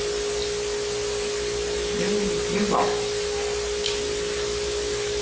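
A woman eating a crisp fried bean ball: a few short closed-mouth "mm" sounds of her voice about one and a half to two and a half seconds in, and faint chewing clicks later on. A steady two-tone electrical hum runs underneath.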